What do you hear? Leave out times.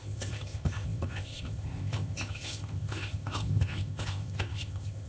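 Metal wok spatula scraping and clinking against a steel wok as noodles are stir-fried and sizzle, over a steady low hum.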